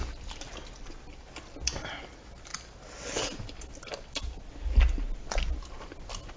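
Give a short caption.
Close-miked chewing and biting of braised chicken and noodles in truffle cream sauce, with a few crunchy bites among the soft mouth sounds.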